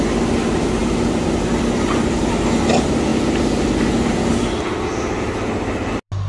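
A steady mechanical hum, with a few faint short chirps over it. It cuts out abruptly near the end, and a deeper steady hum follows.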